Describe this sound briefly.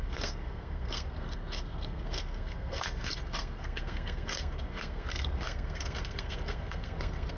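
Someone chewing a mouthful of food, with scattered small crunchy clicks and a couple of sharper ones, over a low steady hum.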